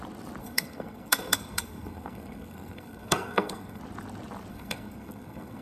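A fork and metal ladle clinking against a stainless steel hot pot and the food in it, over broth bubbling at the boil. There is a quick run of clinks about half a second in and a single louder clink about halfway through.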